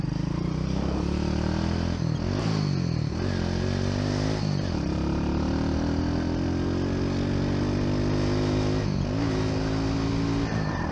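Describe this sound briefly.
Small motorbike engine running while riding, its pitch dipping and climbing again several times as the revs change.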